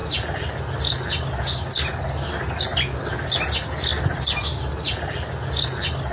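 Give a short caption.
A flock of young chickens peeping continuously.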